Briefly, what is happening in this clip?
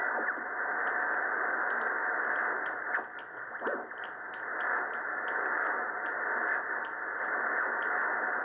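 Drake R77 HF receiver's speaker hissing with steady static as it is tuned by hand around 14 MHz between stations.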